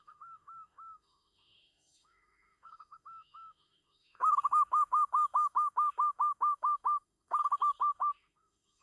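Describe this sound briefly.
Zebra dove (perkutut) calling.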